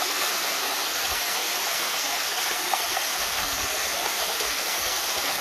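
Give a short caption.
Mountain stream rushing steadily over a small waterfall and rocky cascade.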